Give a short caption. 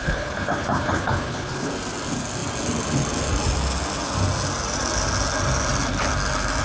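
Model trains running on the track: a steady electric-motor whir with wheel rumble and rattle.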